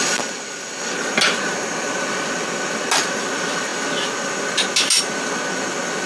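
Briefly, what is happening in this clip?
Rustling handling noise as the phone camera is moved and set down.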